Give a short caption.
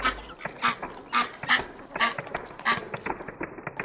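Clockwork wind-up plastic duck toys hopping: a rapid, continuous clicking and clattering of the spring-driven mechanisms and plastic feet tapping on the tabletop.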